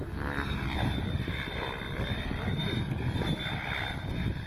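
Radio-controlled model helicopter in flight, its motor and rotor giving a steady high whine.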